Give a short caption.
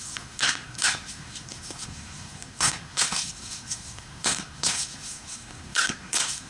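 Tarot cards of the Casanova Tarot deck being shuffled by hand off to the side: about five pairs of short, sharp card slaps.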